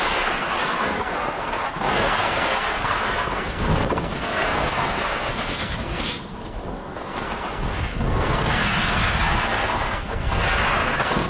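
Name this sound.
wind noise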